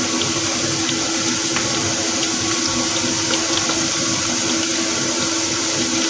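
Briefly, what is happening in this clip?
Potato fries deep-frying in a small pan of hot oil: a steady sizzling hiss with faint scattered crackles as the pale fries cook through. A faint steady hum runs beneath.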